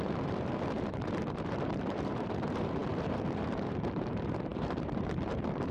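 Steady wind blowing across the microphone on the open deck of a cruise ship under way.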